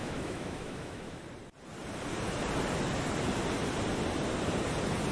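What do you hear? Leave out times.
Ocean waves washing against the shore in a steady rush of surf.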